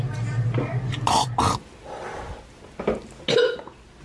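A person coughing in short, sharp bursts: two close together about a second in and two more near the end, with a few words between.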